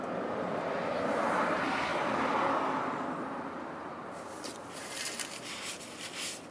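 A vehicle passing by, its noise swelling to a peak and fading away over about five seconds. Near the end comes a scattered crinkling of plastic sheeting being handled.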